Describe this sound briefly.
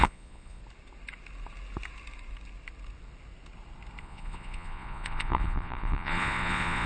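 Wind rush and rattle on a bike-mounted camera riding a bumpy grass track, with rapid ticking.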